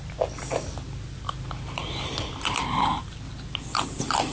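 A wallaby chewing corn, with faint irregular crunching clicks several times a second.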